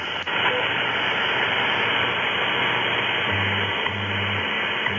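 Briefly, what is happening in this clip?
Icom IC-7610 receiver's speaker hissing with static as its main dial is tuned down through the shortwave bands.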